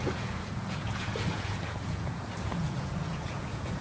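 A steady low hum like a small motor, with faint trickling water and a few light clicks.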